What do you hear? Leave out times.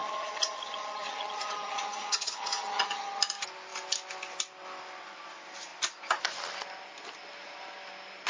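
Scroll saw running, its blade cutting wood.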